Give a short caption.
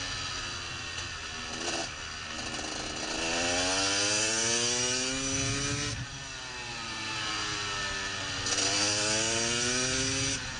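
KTM 300 two-stroke supermoto engine heard from on the bike, rising in pitch through each gear with a quick drop at every shift.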